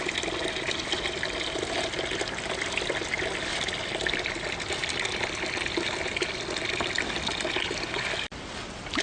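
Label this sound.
water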